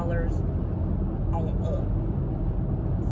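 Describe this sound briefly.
A woman talking over the steady road and engine noise of a moving car, heard from inside the cabin.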